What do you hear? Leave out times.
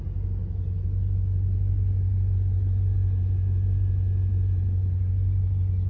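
A 1976 Corvette Stingray's 350 small-block V8 idling with a low, steady rumble, heard from inside the cabin. The engine is fully warmed up, with water temperature at about 200°.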